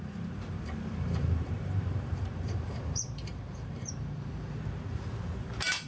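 Socket wrench working a bolt under a Haojue USR125 scooter: light metal clicking and scraping of steel tools, two sharp metallic clinks about two and a half and three and a half seconds in, and a louder clank near the end.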